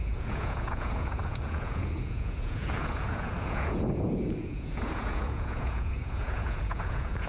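Wind buffeting the camera microphone on a mountain bike riding fast down dirt singletrack, with the tyres rolling over the dirt. A steady low rumble with rushing noise that swells and eases every second or so.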